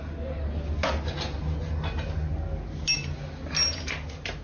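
Hand tools and metal parts clinking while work goes on at a motorcycle's side: a sharp clink about a second in and a few more with a brief ringing around three to four seconds in, over a low steady hum.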